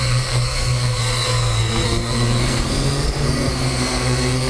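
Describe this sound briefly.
Parrot AR.Drone 2.0 quadcopter's motors and propellers whining steadily while it hovers, heard from the camera mounted on the drone. The pitch wavers up and down as the motors adjust.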